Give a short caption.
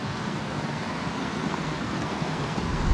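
Steady rushing of a mountain stream running over rocks.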